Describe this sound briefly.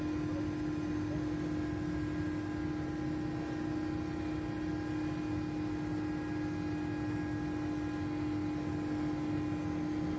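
Mi-8MTV helicopter in flight, heard inside the cockpit: its twin turboshaft engines, gearbox and rotor make a loud, steady drone, with a strong steady hum and several fainter higher tones over a low rumble that do not change.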